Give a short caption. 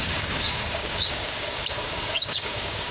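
Chestnut-eared bunting calling and singing: short high chirping notes scattered through.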